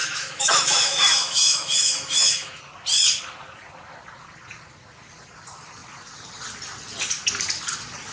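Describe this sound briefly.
Macaques calling.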